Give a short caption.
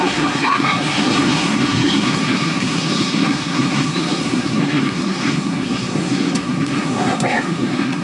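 A diesel-electric locomotive hauling a passenger train approaching.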